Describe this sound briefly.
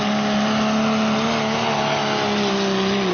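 Turbocharged Dodge Ram diesel pulling truck at full throttle dragging a weight-transfer sled.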